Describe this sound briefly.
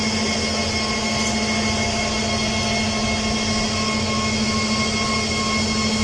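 A steady machine hum with a low drone and several fixed higher tones, unchanging throughout.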